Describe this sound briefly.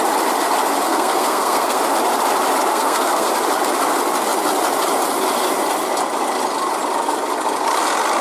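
Kartar TAF 360 rice combine harvester running steadily while its unloading auger pours threshed paddy out of the spout: a continuous mechanical noise from the engine and auger.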